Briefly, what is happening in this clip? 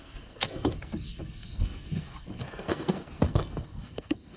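Plastic tackle boxes clattering and knocking as they are rummaged through and pulled from a bass boat's deck storage compartment: a string of irregular sharp clicks and thumps over a low rumble.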